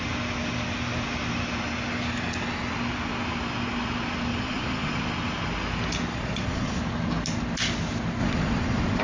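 Butane torch lighter flame hissing faintly while toasting a cigar's foot; the hiss fades out about two and a half seconds in. Later come a few sharp clicks, the loudest about seven and a half seconds in and another shortly after.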